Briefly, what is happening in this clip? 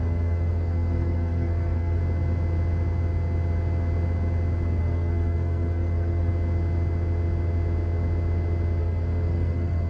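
Boeing 717's rear-mounted Rolls-Royce BR715 turbofan engines running in flight, heard from a cabin seat right beside them: a loud, steady drone with a deep hum and a few constant higher tones.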